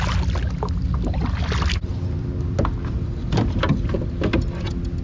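Kayak being paddled through shallow water: paddle blades dipping and splashing, with a few short knocks. A steady low hum runs underneath.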